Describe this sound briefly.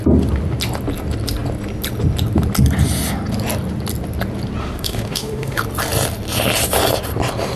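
Close-miked eating: a fried snack in sauce bitten and chewed, with crisp crunches.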